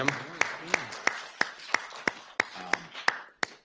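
A round of applause led by one pair of hands clapping close by, about three sharp claps a second, over lighter clapping behind. It stops shortly before the end.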